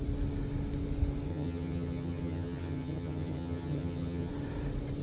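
Wind rumbling on the microphone, with a steady low hum underneath.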